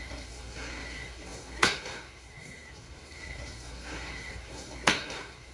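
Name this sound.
golf club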